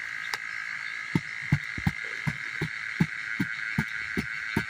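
Steady high drone of forest insects. From about a second in it is joined by a quick run of short low pulses, two to three a second.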